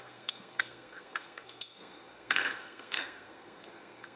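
Kitchen clatter at a cooking pot: a quick run of light clinks and taps, then two louder scraping knocks about two and a half and three seconds in, as a plastic slotted spatula and small glass spice bowls knock against a nonstick pot.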